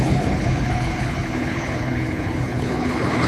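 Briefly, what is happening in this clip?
Wicker Man wooden roller coaster trains rumbling along the wooden track, swelling and fading as they pass a few times, over a steady low drone.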